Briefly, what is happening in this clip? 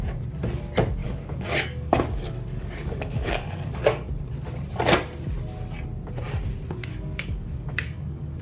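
Cardboard shipping box being opened by hand: the flaps are pulled up and bent back, giving short scrapes and crackles of cardboard at uneven intervals.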